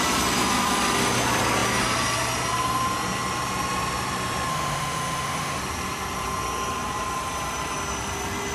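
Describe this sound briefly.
Walkera Lama 400 electric RC helicopter in flight: a steady motor and rotor whine over a rushing of air, its pitch drifting slightly.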